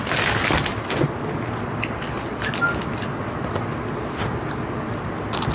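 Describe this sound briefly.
Crispy fried chicken being bitten and chewed close to the microphone, the breaded skin crunching.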